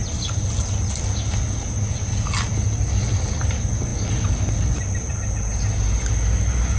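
Close-up eating sounds: food being chewed and chopsticks clicking now and then, over a steady low rumble and a thin steady high-pitched tone.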